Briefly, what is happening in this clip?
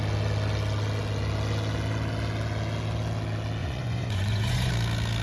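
Vintage farm tractor engine running steadily under load while pulling a weight sled.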